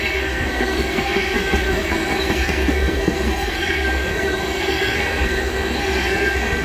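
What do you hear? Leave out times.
Oil train of loaded tank cars rolling past, with wheels rumbling on the rails and a steady high wheel squeal.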